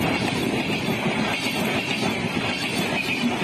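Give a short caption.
Indian Railways electric locomotive and a rake of LHB passenger coaches passing close by at high speed: a loud, steady rush and rattle of steel wheels on the rails that carries on without a break.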